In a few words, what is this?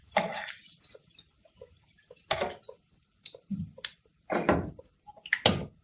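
kitchen tongs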